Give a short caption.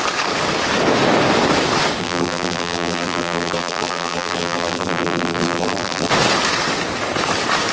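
Skis sliding and carving through soft snow in a series of turns.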